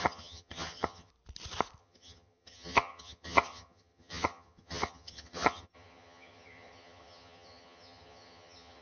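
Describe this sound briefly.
A knife chopping on a wooden cutting board.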